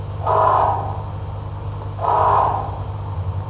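Two calls, each about half a second long and roughly two seconds apart, over a steady low hum.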